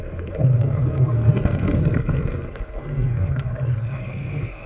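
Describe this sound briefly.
Scuba regulator breathing heard underwater.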